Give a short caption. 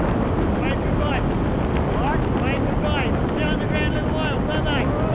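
Steady, loud wind noise from the airflow over a camera microphone under an open parachute canopy.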